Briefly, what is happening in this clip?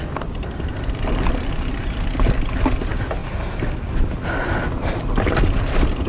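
Mountain bike rolling over a dirt singletrack: tyre noise with the bike rattling and knocking over bumps, and wind rumbling on the microphone.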